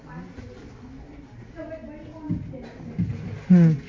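Low room sound with faint voices talking in the background, then a woman's short "hmm" near the end.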